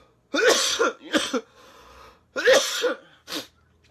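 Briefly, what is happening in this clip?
A man coughing hard, a run of about five harsh coughs with his voice in them.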